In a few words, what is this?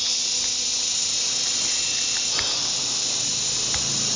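insects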